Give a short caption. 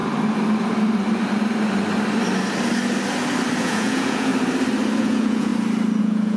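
Seagrave Marauder II fire engine's diesel engine running steadily.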